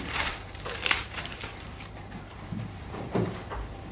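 Thin Bible pages rustling as they are turned by hand: a few quick, papery swishes in the first second and a half, then fainter handling sounds.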